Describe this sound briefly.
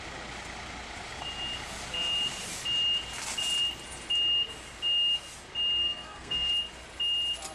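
Heavy military truck backing up.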